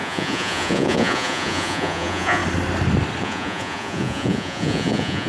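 Komatsu PC210 hydraulic excavator's diesel engine running under working load as it digs and lifts its bucket, with irregular knocks and clanks.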